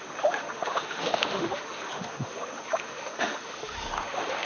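Irregular small splashes over the steady rush of a shallow river current: a hooked rainbow trout thrashing at the surface while being played on a fly rod.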